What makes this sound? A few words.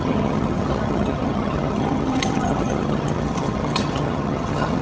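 tableware clicks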